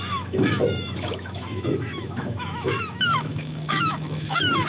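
A flock of gulls calling: many short, falling squawks overlapping in quick succession.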